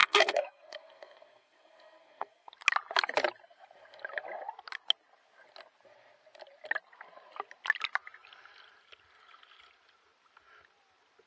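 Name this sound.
water splashing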